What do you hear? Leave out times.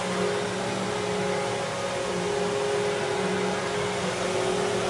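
Riccar Vibrance Classic upright vacuum cleaner running on carpet, a steady motor hum over a rush of air.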